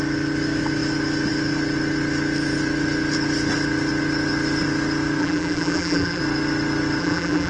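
Steady machine hum holding several fixed tones, with a small click at the very start.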